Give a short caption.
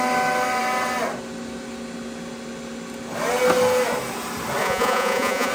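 Axis servo drives of a Sunfirm CHT 5680 CNC lathe moving the turret carriage, heard as four separate runs of a pitched motor whine.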